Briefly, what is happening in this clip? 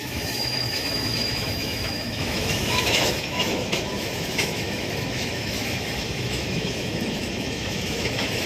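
Diesel-electric locomotive and railway carriages moving slowly on the track during shunting. The engine runs under a steady rumble, with steel wheels rolling, clicking over the rails and squealing at times.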